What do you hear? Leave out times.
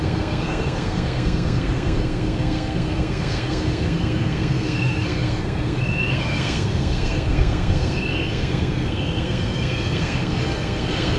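The four jet engines of an Emirates Airbus A380 on final approach and landing: a steady low rumble.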